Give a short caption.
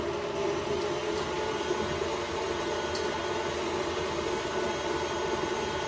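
Electric tilt-head stand mixer running with its flat paddle beating butter, shortening and eggs: a steady motor whir with a held tone.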